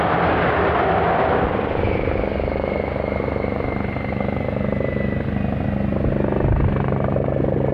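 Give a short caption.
Twin General Electric J79 turbojets of an F-4EJ Kai Phantom running steadily on the ground, a rushing jet noise with a thin high turbine whine. Irregular low rumbling gusts come in during the latter half.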